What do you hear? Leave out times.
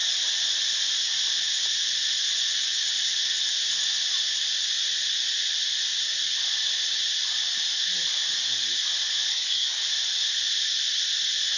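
Steady, high-pitched drone of an insect chorus, an unbroken buzzing that holds the same level throughout.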